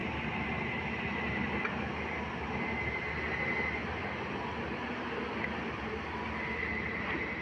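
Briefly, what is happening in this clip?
Long-reach excavator's diesel engine running steadily under load, with a high whine that comes and goes several times as the boom swings and digs.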